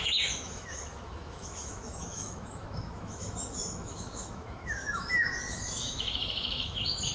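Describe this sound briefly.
Birds calling.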